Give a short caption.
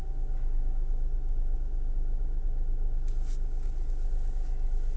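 Ford Bronco Sport's 1.5-litre turbocharged three-cylinder engine idling just after start-up, a steady low rumble heard from inside the cabin.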